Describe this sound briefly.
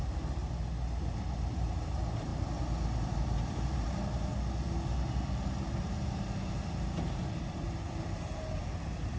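Heavy diesel engines of earthmoving machinery, bulldozer and dump truck, running steadily.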